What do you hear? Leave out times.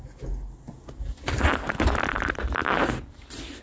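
Rustling and scraping from the handheld camera and clothing.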